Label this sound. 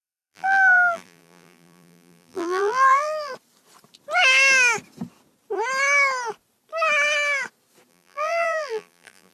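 cat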